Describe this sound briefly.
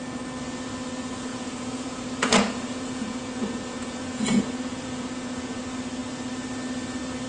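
A steady electrical hum, with about five sharp metallic knocks as a steel belt pulley and small parts are handled and set down on a diamond-plate steel table.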